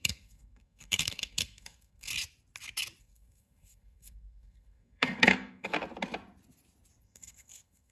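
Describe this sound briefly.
Steel knife blade scraping and shaving a dry white bar in short, uneven strokes.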